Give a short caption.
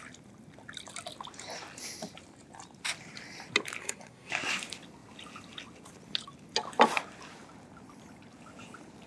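Hooked herabuna (Japanese crucian carp) splashing at the surface beside a landing net: irregular splashes, sloshes and drips.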